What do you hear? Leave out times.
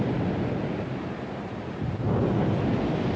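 Waves breaking on a rocky shore.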